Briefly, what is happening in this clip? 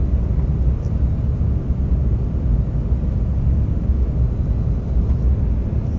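Steady low rumble of an airliner cabin during the descent to land, from the engines and the air rushing past the fuselage.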